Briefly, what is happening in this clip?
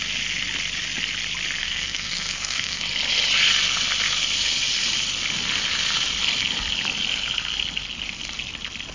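Wood campfire crackling.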